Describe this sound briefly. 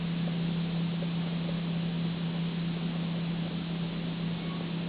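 Steady low hum with background hiss.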